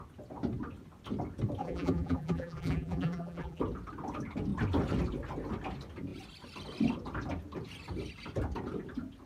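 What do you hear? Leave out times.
Water slapping and sloshing against a small fishing boat's hull, an irregular run of low splashes and knocks.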